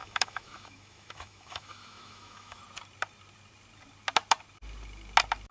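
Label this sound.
clicking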